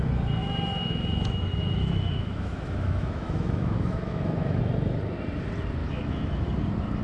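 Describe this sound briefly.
Steady road traffic noise from vehicles passing on the highway, a low rumble that swells and fades.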